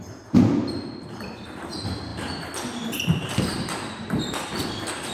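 Table tennis rally: the plastic ball clicking back and forth off the bats and the table in a quick, irregular series of sharp ticks, echoing in a large hall. A heavier thud comes about half a second in.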